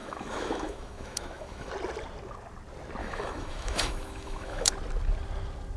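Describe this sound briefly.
Water sloshing in a shallow creek.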